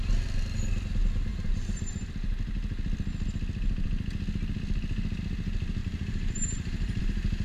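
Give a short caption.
KTM RC's single-cylinder engine and exhaust running at low road speed, the engine note shifting as the throttle is eased off and opened again.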